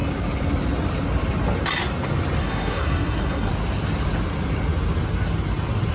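Steady low rumble of street traffic, with one short, sharp clatter about two seconds in.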